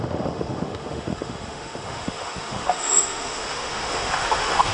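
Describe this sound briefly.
Road vehicle driving along a mountain road, heard from inside with the window open.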